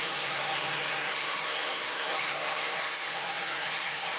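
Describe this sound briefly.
Angle grinder running continuously, its disc grinding the paint off a sheet-metal toolbox, with a steady motor whine over the scraping noise.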